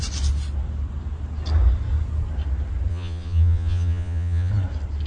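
Rubbing and scraping handling noise over a low steady rumble. A few short louder rustles break through, the loudest at the very start.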